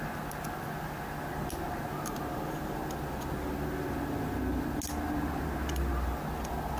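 Hook pick and tension wrench working the pin tumblers of a Schlage Everest cylinder: scattered light metallic clicks, with one sharper click about four and a half seconds in.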